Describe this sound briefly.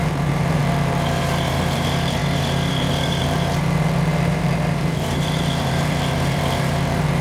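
Barreto 30SG stump grinder's engine running steadily under load while its hydraulically driven cutter wheel grinds into a stump, sweeping side to side.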